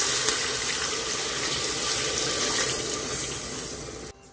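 Water poured in a thin stream into an aluminium pressure cooker over sautéing chicken and vegetables: a steady splashing that gradually gets quieter, then stops abruptly near the end.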